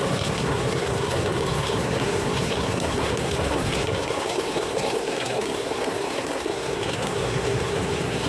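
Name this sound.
rain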